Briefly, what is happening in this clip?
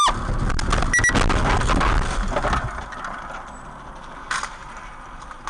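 Car driving in traffic, heard from inside the cabin.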